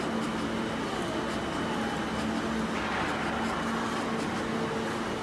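CNC oscillating knife cutting machine running: a steady mechanical hum with one constant tone, and a brief burst of hiss about halfway through.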